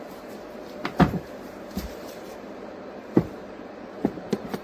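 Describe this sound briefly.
Scattered sharp knocks and bumps on a plastic tub.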